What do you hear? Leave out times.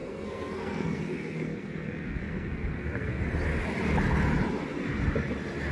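Steady road traffic, cars and motor scooters driving past close by, the engine and tyre noise swelling and fading as each vehicle goes by.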